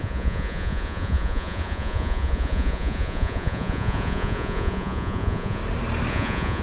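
Street traffic: a van's low engine hum close by at the start, then cars driving past with steady tyre and engine noise, swelling as one passes about three-quarters of the way through.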